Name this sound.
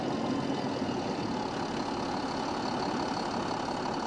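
bus engine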